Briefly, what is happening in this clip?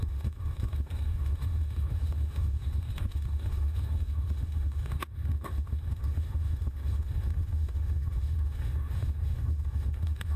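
Mountain bike riding fast over a rough dirt trail, heard through a bike-mounted camera: a loud, steady wind rumble on the microphone, with the bike rattling and knocking sharply over bumps now and then.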